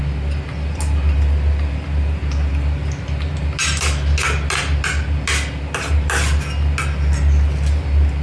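A plastic spoon clicking and scraping against a stainless steel bowl as yogurt is scooped up: a quick series of about eight sharp clicks over some three seconds, starting about three and a half seconds in, over a steady low hum.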